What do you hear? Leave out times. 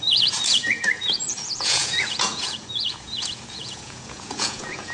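Small birds chirping in short repeated trills, with a few sharp clinks of a ladle against a stainless steel pot and wire strainer as shiitake mushrooms are scooped out of boiling water.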